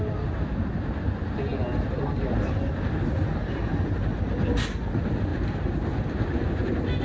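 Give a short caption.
Keikyu New 1000 series electric train running, heard from inside the front car: a steady rumble of wheels on rail.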